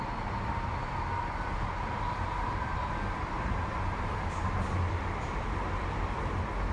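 Kyoto Municipal Subway Tozai Line 50 series train (Mitsubishi GTO VVVF inverter) running through the tunnel, heard from inside the car: a steady low rumble of wheels and track with a faint steady whine above it.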